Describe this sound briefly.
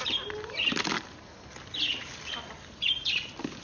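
A thin plastic carrier bag crinkling and rustling as cauliflower stalks and leaves are pulled out of it by hand.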